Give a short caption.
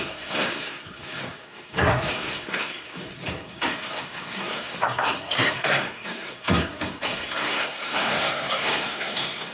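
Household clatter.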